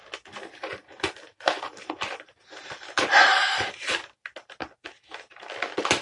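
Packaging of a Pokémon card box being opened: quick irregular crinkles and crackles throughout, with one longer, louder tearing rasp a little past halfway.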